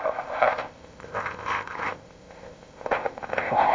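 Rustling and scraping as a fishing rod is handled among dry reeds, in three short bouts.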